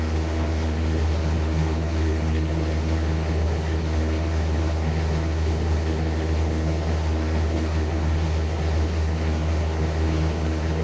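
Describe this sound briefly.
Large log band sawmill running with a steady low hum.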